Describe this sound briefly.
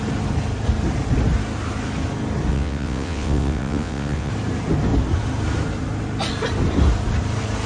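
Motorboat running at speed: a steady engine drone under the rush of water along the hull and wind buffeting the microphone.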